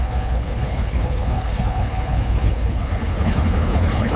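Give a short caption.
GMCU-15 diesel-electric locomotive running as it moves slowly on the line, with a deep steady engine rumble.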